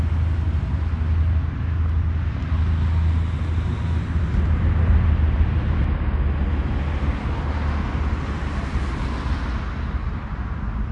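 Steady low engine rumble with a rushing noise over it; the low hum eases off and the rushing swells about seven and a half to nine and a half seconds in.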